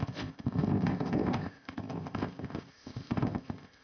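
Moulded plastic chainsaw carrying case being worked at by hand to open its latch: a run of plastic knocks and latch clicks over rough handling noise, the loudest stretch about one to one and a half seconds in.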